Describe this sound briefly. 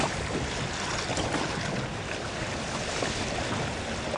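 Wind buffeting the microphone over choppy water, with irregular splashes and slaps of water and sailcloth around racing sailing dinghies.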